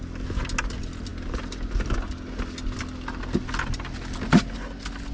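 Footsteps on a paved path with irregular clacks and knocks, one louder knock late on, over a steady low hum.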